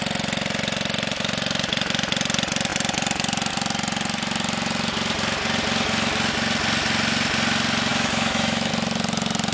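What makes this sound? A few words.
tractor engine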